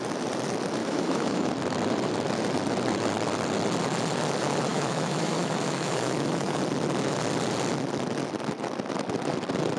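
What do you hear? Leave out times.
Personal watercraft under way, its engine and the rush of water making a loud, steady noise.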